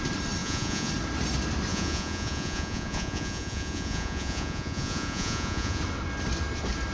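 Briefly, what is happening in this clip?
Freight cars of a slow-moving freight train rolling past, wheels clattering over the rail joints and the diamond with a steady rumble.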